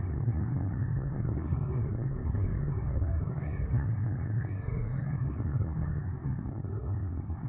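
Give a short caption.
Steady low rumble of distant traffic, with a thin, high insect trill above it that breaks off briefly a few times.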